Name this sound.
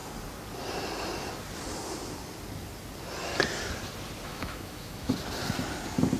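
breathing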